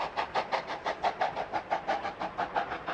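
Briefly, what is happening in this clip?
Steam locomotive hauling coaches and working away.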